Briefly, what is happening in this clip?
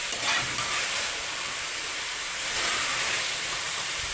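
Chicken, capsicum, onion and tomato sizzling as they fry in a stainless-steel pot, with a spatula stirring and scraping through them and now and then knocking against the pot.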